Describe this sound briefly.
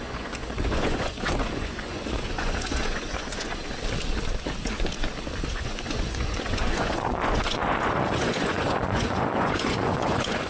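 Mountain bike rolling fast down a dirt singletrack: tyre noise over the dirt with frequent knocks and rattles from the bike over bumps, and wind rushing over the microphone.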